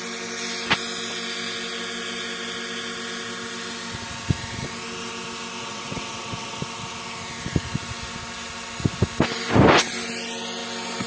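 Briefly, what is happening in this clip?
DJI Mini 3 Pro hovering low overhead: its four propellers make a steady hum of several tones, with a higher whine that wavers as the motors adjust.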